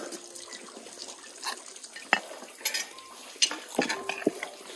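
Forks and spoons clinking and scraping against plates as several people eat, with a handful of sharper clinks in the second half.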